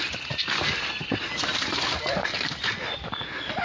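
Hurried footsteps crunching over dry dirt and fallen leaves, an uneven run of short scuffs and crunches.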